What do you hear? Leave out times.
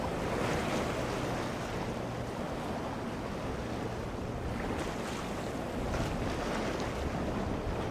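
Wind buffeting the microphone over breaking waves and surf, with the steady hum of boat engines running underneath.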